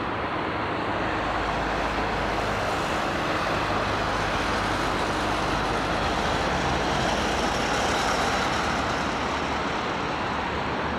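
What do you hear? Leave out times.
Boeing 787-8 airliner on final approach.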